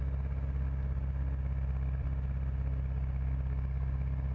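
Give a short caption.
Tractor diesel engines working under load in the field. First a Vladimir T-25 pulling a harrow, with wind on the microphone.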